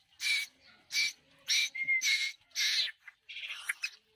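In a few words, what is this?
Asian koel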